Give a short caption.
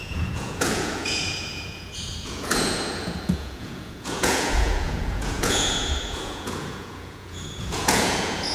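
A squash rally.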